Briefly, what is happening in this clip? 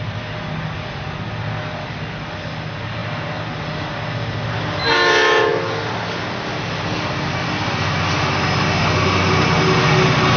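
Three EMD 16-710G3A-engined 90 class diesel-electric locomotives working hard, hauling a heavy coal train up a grade, their steady low engine drone growing louder as they approach.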